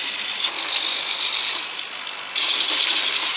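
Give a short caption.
Model Hitachi Zaxis 210 excavator's small electric motors and gears buzzing in short spells, stopping and starting as the boom and bucket move.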